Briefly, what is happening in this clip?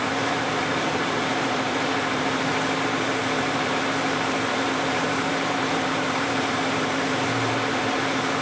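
Toyota 2GR-FE 3.5-litre V6 in a 2010 Camry with 161,500 miles, idling steadily while warming up after a cold start: an even hum with a steady hiss and no knocks or changes in speed.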